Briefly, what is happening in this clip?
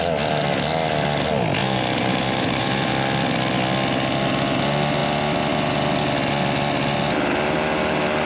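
Husqvarna 51 two-stroke chainsaw engine running.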